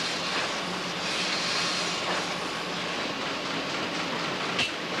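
Factory machinery on a tinplate sheet-coating line, running steadily with a loud mechanical din and a constant low hum. There is one sharp metallic clack near the end.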